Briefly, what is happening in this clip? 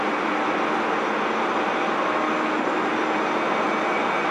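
Running noise of a Tobu 30000 series electric train, heard inside motor car MoHa 33409: a steady rush and rumble of the train travelling along the line at speed.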